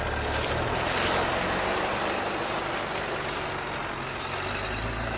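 A motor vehicle's engine running steadily with road noise: a low hum under a broad hiss, swelling slightly near the end.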